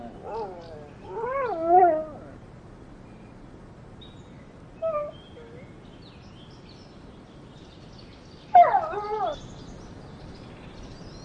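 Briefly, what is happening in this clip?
Newborn puppies crying in short, high, wavering squeals and whimpers.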